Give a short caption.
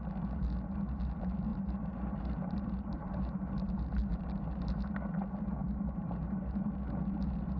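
Wind rumbling over the microphone of a bicycle-mounted action camera, with the hum of the bike's tyres on the asphalt, while riding along a highway.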